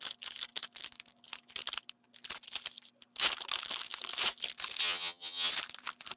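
Foil wrapper of a hockey card pack being torn open and crinkled by hand: rapid, irregular crackling and rustling, loudest in bursts about three and a half, four and a half and five and a half seconds in.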